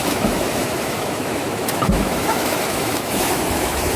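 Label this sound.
river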